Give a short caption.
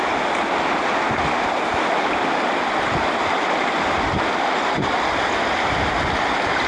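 A river running steadily over shallow, rippling water.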